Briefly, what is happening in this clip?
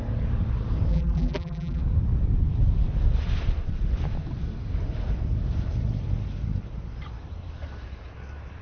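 Cirrus SR22T's turbocharged six-cylinder engine and propeller droning at low power on final approach, over a steady low rumble. Its pitch sinks slowly as the plane comes in close.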